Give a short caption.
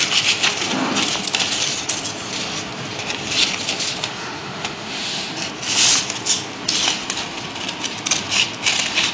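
Metal scissors cutting black chart paper, with irregular runs of snips, and the sheet rustling and crinkling as it is turned and handled.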